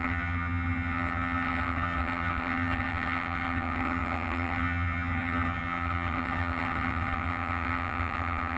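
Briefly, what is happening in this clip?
Jet boat's engine running steadily at speed, with water rushing past the hull.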